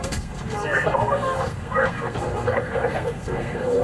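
Two-way radio chatter in police-style dispatch codes: thin voices broken by short pauses, over a steady low rumble like a running vehicle.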